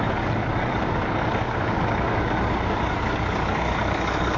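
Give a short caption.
Mercedes-Benz MBE4000 12-litre inline-six diesel of a semi truck idling steadily.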